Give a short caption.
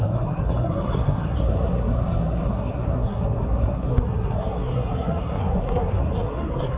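Outdoor ambience with a steady low rush and scattered small bird chirps.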